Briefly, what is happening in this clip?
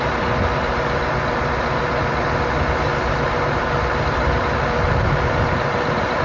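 Scania R144-530's V8 diesel running steadily, driving the hydraulics of the Effer 108 crane as the boom moves, with a steady whine over the engine.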